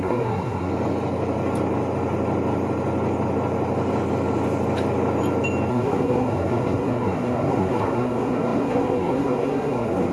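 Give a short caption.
A machine running steadily.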